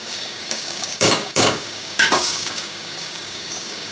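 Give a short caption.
Soaked rice being added to a pot of boiling chana dal and water, with a metal spoon clinking and knocking against the pot over a steady simmering hiss.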